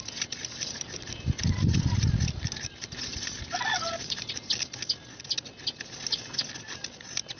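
Knife shaving a thin bamboo strip, making small scraping ticks throughout. A chicken clucks once about three and a half seconds in, and a brief low rumble, the loudest sound, comes about one and a half seconds in.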